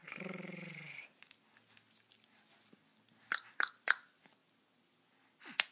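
Baby making tongue clicks: three sharp clicks in quick succession a little past halfway, then a couple more near the end. A short hummed voice sounds near the start.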